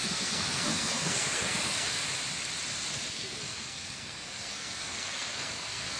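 Small waves washing onto a sandy beach, with wind on the microphone, a steady noise that eases slightly after the first couple of seconds.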